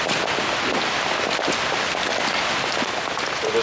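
Steady rain falling, with many separate sharp drop hits close by.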